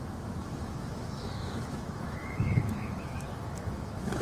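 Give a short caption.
Small songbirds chirping in short, scattered calls, with bursts of wing flapping and a few sharp taps as a greenfinch and a house sparrow come and go at a wooden nest box.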